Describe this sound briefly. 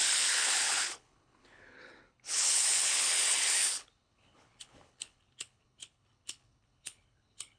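Hard breaths blown through a wet disposable lighter's wheel and flint to drive the water out: three long blows. Between them.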